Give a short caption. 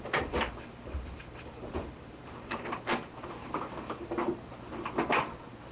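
Irregular clicks, knocks and rattles of computer equipment and its cables being handled.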